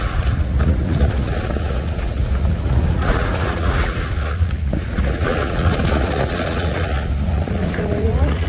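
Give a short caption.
Wind rushing over a helmet-mounted action camera's microphone and skis hissing over groomed snow during a downhill run.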